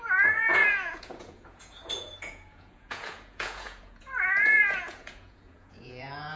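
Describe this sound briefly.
Tonkinese cat meowing to beg for treats.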